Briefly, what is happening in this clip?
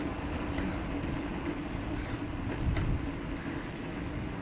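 Outdoor ambience heard from a moving bicycle: steady wind and rolling noise with a low hum, and the sound of passing road traffic.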